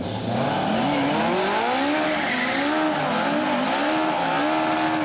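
A drag-racing car launching off the start line, its engine revving hard and climbing in pitch through several quick dips as it shifts up through the gears. Near the end the engine note drops and its pitch falls away.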